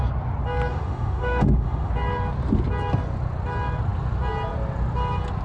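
A 2021 Ford Bronco's cabin warning chime sounding over and over, about two chimes a second. There is a single thump a little under one and a half seconds in and a click about a second later.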